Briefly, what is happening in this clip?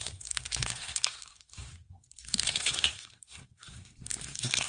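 Clear slime packed with small beads being squeezed and pressed by hand, giving crunchy, crackling squelches that come in repeated waves with short pauses between.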